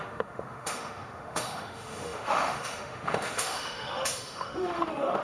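Steel practice longswords clashing in a sparring exchange: several sharp blade-on-blade strikes, one ringing briefly about three and a half seconds in.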